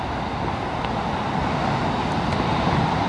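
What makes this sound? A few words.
ocean surf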